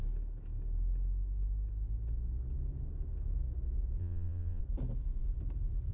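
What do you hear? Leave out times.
Car driving on snowy roads: a steady low rumble of engine and tyres.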